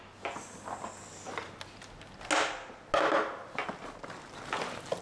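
Sharp knocks of small objects being put down on a wooden table as a backpack is emptied, the loudest two about halfway through and half a second apart, with soft rustling and handling of the bag between.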